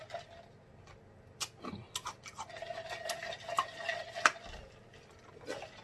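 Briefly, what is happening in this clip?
Diet Coke being sipped and swallowed from a large tumbler.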